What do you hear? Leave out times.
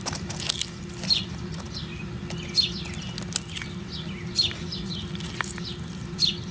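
Small birds chirping repeatedly in short high notes over a steady low hum.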